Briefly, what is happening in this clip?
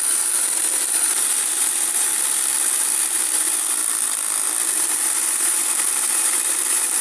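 Motor-driven sewing machine running steadily at speed for machine embroidery, its needle stitching cloth held taut in an embroidery hoop, with a constant high whine.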